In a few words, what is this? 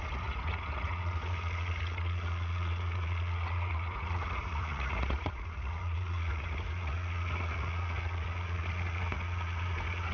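kart engine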